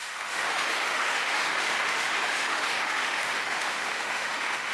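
Studio audience applauding, swelling within the first half second and then holding steady.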